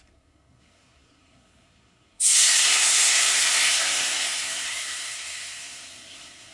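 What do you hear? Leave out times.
Lotus root and burdock slices glazing in a frying pan.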